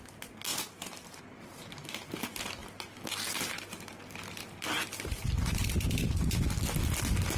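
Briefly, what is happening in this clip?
Yellow plastic poly mailer bag crinkling and crackling as it is handled and opened by hand.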